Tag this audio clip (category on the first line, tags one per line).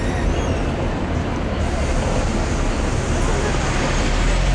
Soundscapes > Urban
Busy
Ambience
Day
Transport
Multichannel
2OA
O2A
City
Spatial
Walking
Free
Cars
Binaural
Street
Immersive
City-Ambience